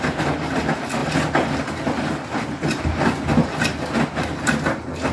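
Front-loading Beko WTK104121W washing machine tumbling its drum in the main wash: a steady motor hum with wet laundry and water sloshing and splashing in the drum, in irregular knocks. It quietens near the end as the drum slows.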